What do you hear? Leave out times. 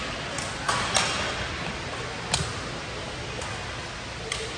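Badminton rally in doubles.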